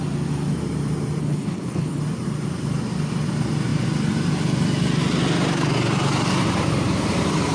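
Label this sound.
engine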